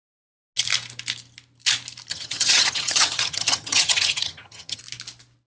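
Foil trading-card pack wrapper being torn open and crinkled: a run of crackly rustling that starts about half a second in and stops about five seconds later.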